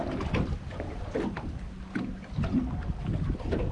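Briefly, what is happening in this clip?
Wind rumbling on the microphone, with scattered knocks and rattles of crab pots and rope being handled in an aluminium dinghy.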